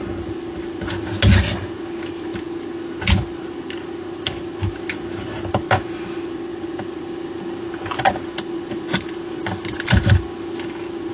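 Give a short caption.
Irregular clicks, taps and light scraping of a pick digging at silicone sealant in an e-bike battery pack, with a handful of sharper taps, over a steady hum.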